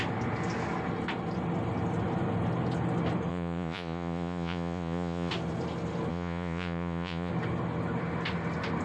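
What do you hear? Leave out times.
Battered fish pieces frying in hot oil in a kadai, with sharp pops and crackles scattered through, over a steady low mechanical drone.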